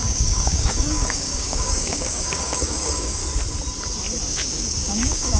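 Steady high-pitched drone of summer insects, with scattered faint clicks and a single thump near the end.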